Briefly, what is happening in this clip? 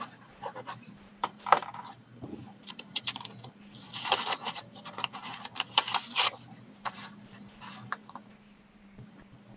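Scattered small handling noises.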